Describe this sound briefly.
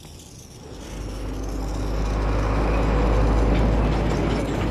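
Brazing torch flame hissing steadily against copper pipe on an air-conditioner compressor.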